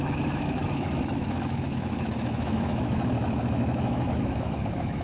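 Big-block engine of a modified two-wheel-drive pulling truck idling steadily at the start line before its pull.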